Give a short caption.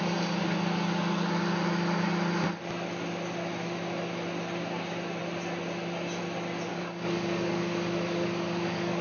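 Microwave oven running.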